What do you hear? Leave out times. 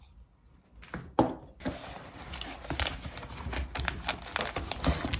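Lunchbox packaging being torn open and crumpled by hand.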